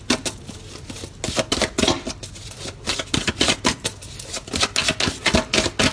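A deck of tarot cards being shuffled by hand, cards passed from one hand into the other, giving an irregular run of crisp card clicks and flicks a few times a second, the sharpest about two seconds in.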